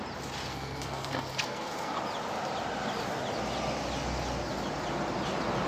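A group of pigs grunting and calling together in a steady, overlapping chorus.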